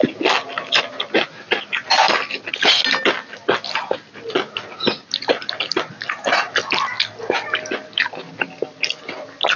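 Biting into and chewing a crisp fried papad (papadum) close to a lapel microphone: sharp crackling crunches, loudest right at the start and again about two seconds in, then softer, sparser chewing crunches.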